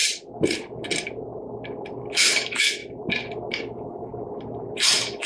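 Manual sawdust-spawn inoculation gun being tapped into a plastic tray of sawdust spawn and pressed into drilled holes in a log: short scratchy crunches in small clusters, a new cluster every two seconds or so. A faint steady hum runs beneath.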